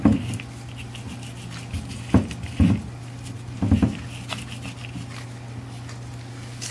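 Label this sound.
hand handling object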